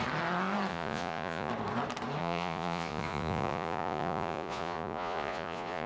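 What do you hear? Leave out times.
Rally car engine driven hard on a special stage, its note rising and falling over and over as the driver accelerates and lifts.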